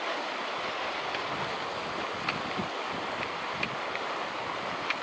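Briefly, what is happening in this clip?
Kananaskis River running shallow over rocks: a steady rush of water that slowly grows fainter.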